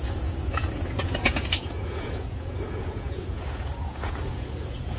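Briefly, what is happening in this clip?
Steady high-pitched chirring of insects.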